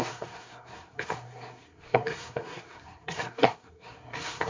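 Mandazi dough being kneaded by hand in a bowl: irregular soft knocks and rubbing as the hands press, fold and turn the dough against the bowl.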